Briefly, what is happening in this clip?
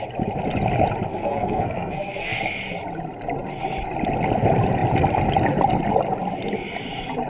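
Scuba divers breathing through regulators, heard underwater.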